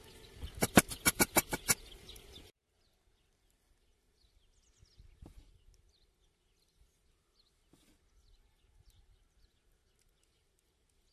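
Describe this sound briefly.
Kitchen knife slicing an onion on a wooden cutting board.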